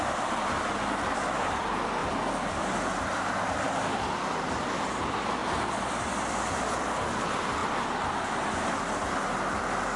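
Road traffic passing on wet pavement: a steady hiss of car tyres on the wet road, with a low, evenly pulsing hum underneath.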